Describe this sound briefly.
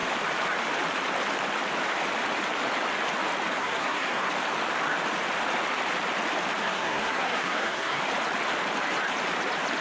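Steady rushing of running water, even and unbroken.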